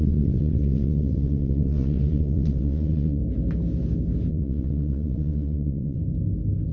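A 60-inch rain gong sounding a deep, sustained wash of dense low overtones. A faint higher shimmer dies away about five and a half seconds in.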